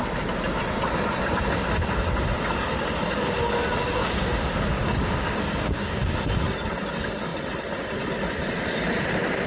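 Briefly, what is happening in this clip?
Double-headed steam train, two locomotives hauling passenger coaches, heard from across a valley as a steady low rumble.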